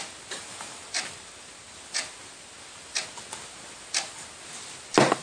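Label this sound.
clock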